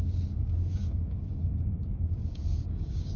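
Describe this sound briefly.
A car driven at low speed through a cone course on wet asphalt, heard from inside the cabin: a steady low engine and road rumble, with short bursts of hiss coming and going.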